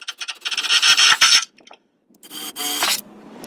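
Cordless drill with a 1/8-inch bit boring pilot holes through a steel Jeep Wrangler tailgate panel, metal grinding under the motor's whine. It goes in three bursts: a long one of about a second and a half, a shorter one after a short pause, and a third starting near the end.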